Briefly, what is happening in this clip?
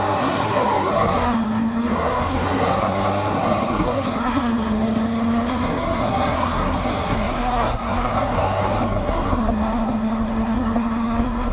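Spec E30 BMW race car's inline-six engine heard from inside the cabin, pulling hard up through the revs, with the pitch dropping back at each gear change several times before climbing again.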